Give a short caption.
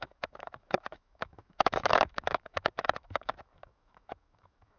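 Ponies' hooves striking a steep forest trail of leaves, roots and stones: irregular knocks and clicks as they climb.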